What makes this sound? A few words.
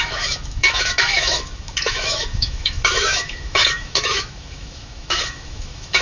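wok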